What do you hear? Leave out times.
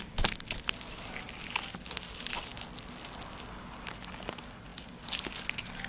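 Soap foam squished and rubbed by hands over the ears of an ear-shaped binaural microphone: a crackle of popping bubbles and wet squishes.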